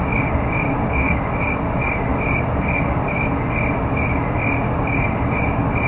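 A cricket chirping steadily, short high-pitched chirps at about two and a half a second, over a faint low hum.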